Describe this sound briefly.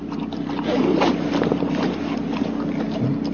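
A dog lapping water from a small plastic cup, a run of small wet clicks, over a steady low hum.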